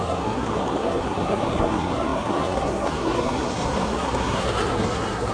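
Steady rushing of river water spilling over a low weir, with wind buffeting the microphone.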